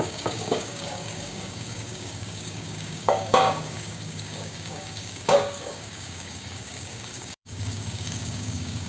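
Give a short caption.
Chicken pieces shallow-frying in a little oil, a steady sizzle, while a wooden spatula stirs rice in a pot.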